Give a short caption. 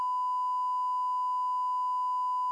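Loud, steady 1 kHz line-up tone, the reference beep that accompanies television colour bars, held as one unbroken pure note.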